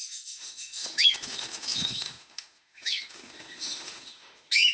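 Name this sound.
cockatiel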